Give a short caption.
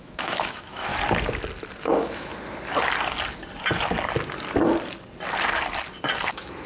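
Hands squishing and kneading raw ground beef mixed with eggs, oats and cheese in a stainless steel bowl: wet squelching throughout.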